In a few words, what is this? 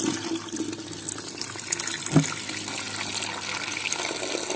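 pouring liquid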